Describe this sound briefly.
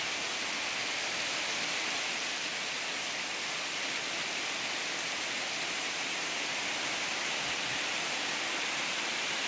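Heavy storm rain pouring down: a steady, dense hiss of rain on leaves and splashing into standing water on paving.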